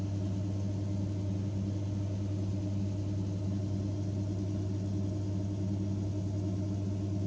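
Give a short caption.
Electric diesel transfer pump running with a steady low hum while it dispenses fuel.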